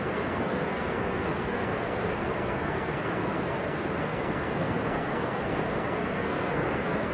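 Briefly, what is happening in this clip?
Heavy rain falling, a steady dense hiss without pause.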